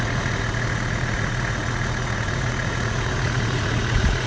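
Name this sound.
diesel engine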